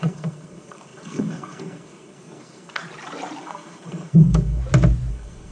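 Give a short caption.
Canoe hull and paddle knocking against wooden bridge pilings while drifting.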